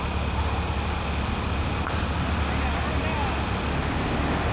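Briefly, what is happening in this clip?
Steady open-air field ambience with a low hum and faint distant voices.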